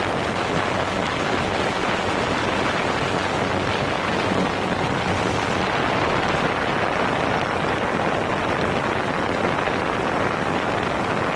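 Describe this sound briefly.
DJI Phantom 4 quadcopter in flight, heard from a camera mounted on the drone itself: its four propellers and motors make a steady, loud whir with a faint low hum, mixed with wind rushing over the microphone.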